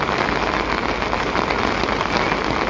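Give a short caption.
Steady rain falling on an umbrella close by, a continuous hiss thick with fine drop ticks.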